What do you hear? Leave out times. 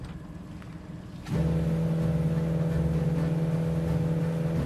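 Suzuki 80 hp outboard motor running at speed, a steady drone.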